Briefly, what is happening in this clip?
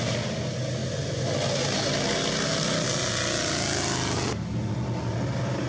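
Vintage motorcycle engine revving as the bike accelerates through a bend, its pitch rising and falling.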